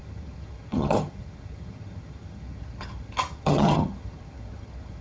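A stiff vinyl upholstery panel being handled and folded over: a short crackling rustle about a second in, then a few light clicks and a longer, louder crackle of the vinyl about three and a half seconds in.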